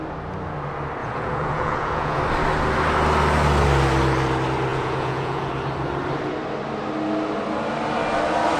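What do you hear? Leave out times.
High-revving sports cars passing at speed on a race-track straight, two loud pass-bys. Each engine note rises as the car approaches and falls in pitch as it goes by.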